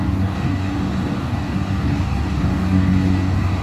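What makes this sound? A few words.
combine harvester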